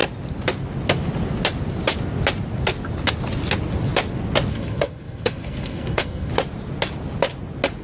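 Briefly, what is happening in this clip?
Curved machete chopping a banana stem against a wooden log.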